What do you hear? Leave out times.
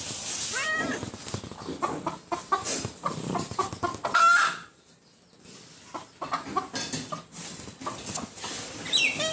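Hens clucking and calling.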